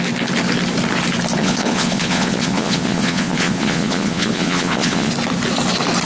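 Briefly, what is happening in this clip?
A litter of German shepherd puppies eating together: faint, scattered wet smacking and lapping clicks, over a steady low hum.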